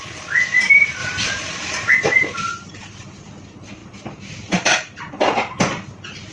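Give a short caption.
A few short whistled chirps rising in pitch.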